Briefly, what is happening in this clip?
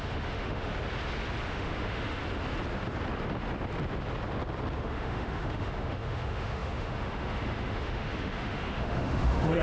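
Wind rushing over the microphone with the steady running noise of a 2016 Honda Gold Wing F6B at highway speed.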